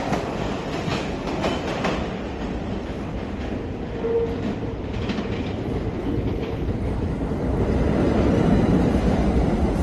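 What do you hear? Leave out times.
New York City subway train running on the Brighton Line, its wheels clattering over the rail joints with a faint high wheel squeal at times.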